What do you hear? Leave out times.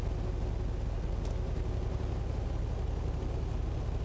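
Semi truck's diesel engine running steadily at highway cruising speed: a continuous low drone mixed with road noise.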